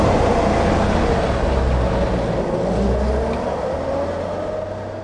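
A 1949 GMC 100 pickup's 228 cubic-inch inline-six running while the truck is driven, heard from inside the cab as a steady low drone with a tone that dips and then rises again in pitch. The sound fades out near the end.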